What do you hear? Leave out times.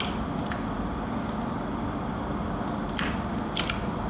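A few scattered clicks of keys being pressed on a backlit computer keyboard, irregular rather than steady typing, over a steady low hum.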